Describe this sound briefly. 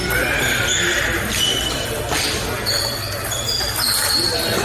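Table tennis ball clicking off paddles and the table.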